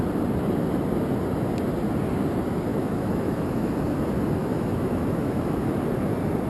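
Steady, even noise of ocean surf and wind buffeting the microphone, with no clear swells or breaks.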